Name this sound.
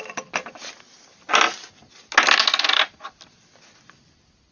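handling clatter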